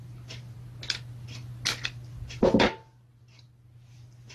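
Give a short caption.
Clicks and light rattles of small plastic and metal parts while a screwdriver works the carbon brush holder and stator wires loose inside an angle grinder's motor housing.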